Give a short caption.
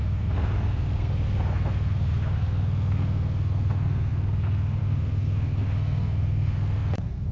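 Motorcycle engine running at a steady speed, a constant low drone, with wind noise on the microphone from riding.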